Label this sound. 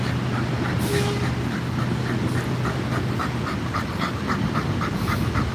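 dog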